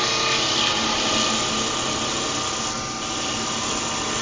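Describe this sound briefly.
Wood lathe running, with a chisel shaving a thin spindle finial in short cutting passes: an intermittent hiss of wood being cut over the steady hum of the lathe.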